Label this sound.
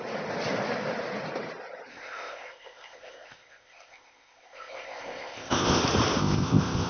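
waves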